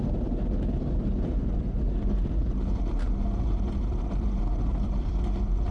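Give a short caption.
Heavy, steady engine-like rumble of a giant robot coming to life.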